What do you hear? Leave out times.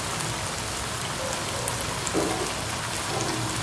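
Balls of idli-batter bonda deep-frying in hot coconut oil: a steady sizzle of bubbling oil.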